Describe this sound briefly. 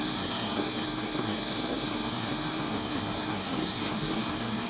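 Jet engines of a Bombardier CRJ regional jet running with a steady high whine during pushback.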